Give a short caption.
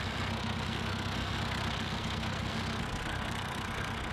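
Vintage Nuffield tractor engines running steadily under load as the tractors pull ploughs through stubble.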